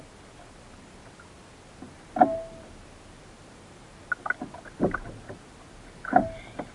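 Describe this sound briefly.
Hobie kayak at sea with a few short knocks and splashes of water and gear against the hull while an angler fights a fish on a bent spinning rod; a couple of the louder ones carry a brief squeak.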